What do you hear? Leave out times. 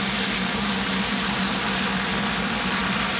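Pressure washer running steadily: a constant engine drone under the hiss of high-pressure water spraying the concrete from the surface cleaner.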